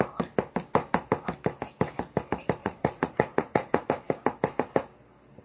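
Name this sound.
knife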